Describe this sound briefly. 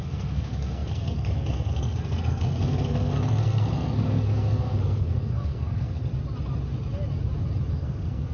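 Sports car engines idling and rolling slowly, a deep steady rumble.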